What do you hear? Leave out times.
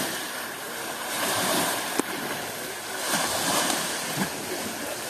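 Small waves washing and breaking on a rocky, pebbly shore, rising and falling in swells.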